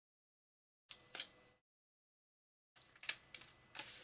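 Small paper scraps being handled and laid on a notebook page: brief papery rustles and taps in two short spells, the second busier and holding one sharp click a little past three seconds in.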